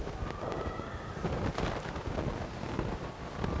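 Low, uneven rumbling noise, like wind buffeting the microphone, with faint thin tones in the background.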